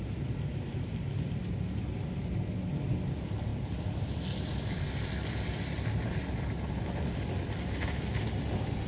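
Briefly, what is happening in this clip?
Steady low engine rumble mixed with wind buffeting the microphone.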